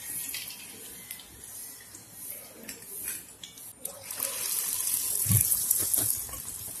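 Hot coconut oil in a wok sizzling and crackling around frying dough, with a few light clicks of a wire strainer against the pan. About halfway through, the sizzle grows louder and steadier as a fresh piece of raw dough is slid into the oil.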